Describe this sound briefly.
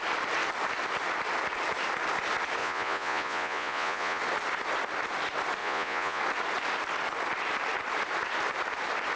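Concert audience applauding steadily after a violin and piano performance.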